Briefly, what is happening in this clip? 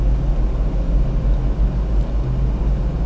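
ASD tug's diesel engines running steadily while standing by, heard on board as a low, even hum.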